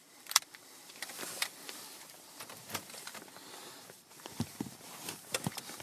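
Rustling and scattered sharp clicks of a gloved hand working at the steering column as the ignition is switched on, with the engine not yet running. The loudest click comes under half a second in, and a cluster of clicks follows about five seconds in.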